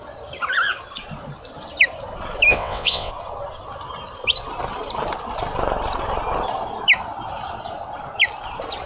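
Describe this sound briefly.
Small birds chirping in short, high notes at a garden seed feeder, with bursts of wing flapping as birds fly in and out.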